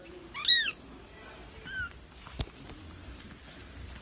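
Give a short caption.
Young kitten meowing.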